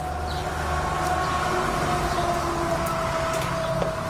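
A steady mechanical drone with a low hum and several held tones, the highest of them sagging slightly in pitch partway through.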